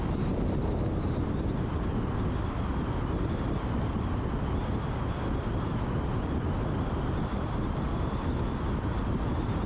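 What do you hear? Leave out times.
Steady road and tyre noise of a car cruising through a motorway tunnel, heard from inside the car.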